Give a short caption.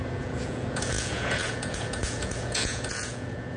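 Small wire-feed (MIG) welder running .023 wire, laying short stitch welds on a rusted steel body panel.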